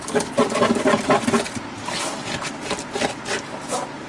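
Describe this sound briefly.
Thick wet Seacast transom compound being packed down into a wooden form with a wooden stick: sticky squelching and the stick rubbing and scraping against the wood.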